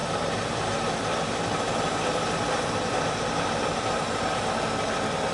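Milling machine table traversing under its power feed, the feed motor and drive giving a steady whir as the vise jaw runs along under a dial test indicator.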